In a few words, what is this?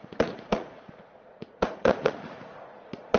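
fireworks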